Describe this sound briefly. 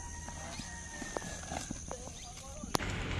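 A bird's long, held call.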